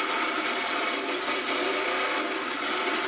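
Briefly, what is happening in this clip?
Mud race truck's engine running steadily and loudly, heard from inside the open-caged cab.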